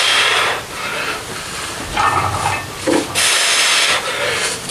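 A man breathing out hard twice, about three seconds apart, while lifting a barbell through repetitions.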